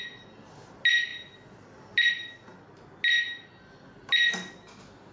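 Visonic wireless alarm panel sounding its exit-delay beeps: five short, identical high beeps about a second apart. They stop near the end as the exit delay runs out and the panel arms in away mode.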